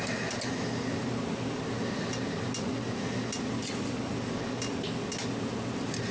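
Irregular light clicks and ticks of a resistor's wire leads being bent and wrapped around the metal turrets of a guitar-amplifier turret board, over a steady low hum.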